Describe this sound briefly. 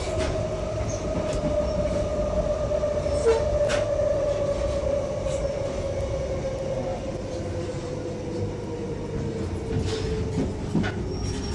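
Electric commuter train running, heard from inside the carriage: a steady rumble with scattered clicks.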